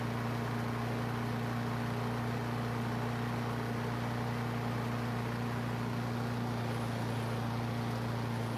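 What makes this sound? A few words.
lawn mower engine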